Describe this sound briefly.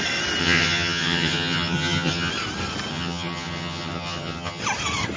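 Electric motor whine of a battery-powered ride-on toy motorcycle.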